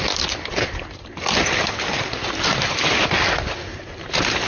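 Kale leaves and stems being snapped off the stalk by hand: several sharp snaps with rustling of the large leaves in between.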